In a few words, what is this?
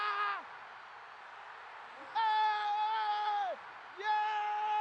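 man shouting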